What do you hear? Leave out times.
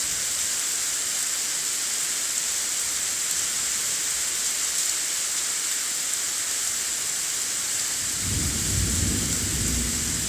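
Thunderstorm: steady rain hissing, with rumbles of thunder.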